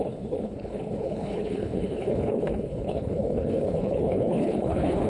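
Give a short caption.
Skateboard wheels rolling fast on rough asphalt, with wind rushing over the camera.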